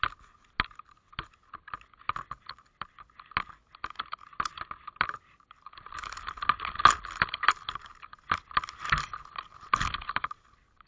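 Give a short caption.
Handling noise picked up by a Waterwolf underwater fishing camera's own microphone.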